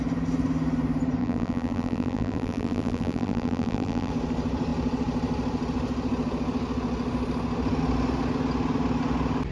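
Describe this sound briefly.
City bus engine running as a bus drives by, a steady low drone.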